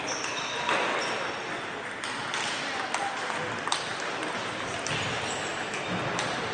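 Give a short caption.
Table tennis balls clicking off paddles and tables in irregular rallies, several matches playing at once, over a murmur of voices.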